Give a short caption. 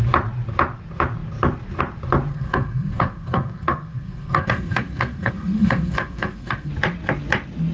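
Chef's knife chopping a cucumber on a wooden cutting board.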